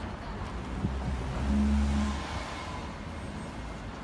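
A motor vehicle's engine passing close by in the street, swelling to its loudest about two seconds in and then fading, over a steady traffic rumble.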